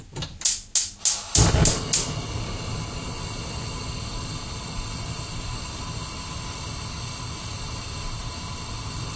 Gas hob ignition
Igniting a gas burner on a kitchen worktop and letting it run. Picked the biggest hob to get the best sound. Recorded to test close-range capability of internal mics on my Google Pixel 6 smartphone. Edited in Adobe Audition.